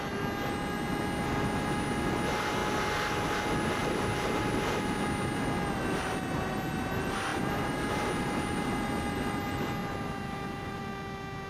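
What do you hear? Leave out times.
Parkzone Icon A5 foam RC plane's electric motor and pusher propeller whining steadily, heard close up from the camera on its cockpit, with air rushing over the microphone. The pitch dips briefly a few times.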